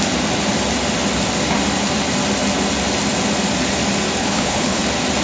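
Steak and mushrooms sizzling steadily in a hot griddle pan, mixed with the even rush of a kitchen extractor fan and a pot boiling under a glass lid.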